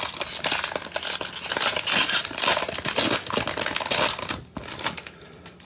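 Clear cellophane wrapper of a trading-card cello pack being torn open and crinkled by hand: dense crackling and tearing for about four and a half seconds, then a short lull and a little softer rustling.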